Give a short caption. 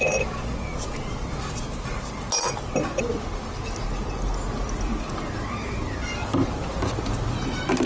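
Small steel nuts and bolts clinking against glass jars as they are dipped in and lifted out of the liquids, in scattered separate clinks; several set the glass ringing briefly with a bright tone.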